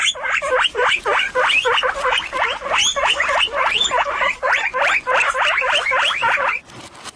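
Guinea pigs squeaking: a fast run of short, high squeaks, several a second, that stops about six and a half seconds in.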